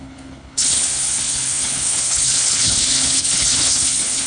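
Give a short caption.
Air-fed gravity-cup paint spray gun hissing as it sprays paint onto a steel panel.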